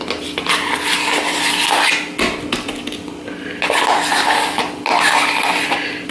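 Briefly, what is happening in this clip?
A spatula scraping whipped cream cheese out of a plastic tub and spreading it in a baking dish: irregular soft scrapes and scuffs, with short pauses between strokes. A faint steady hum runs underneath.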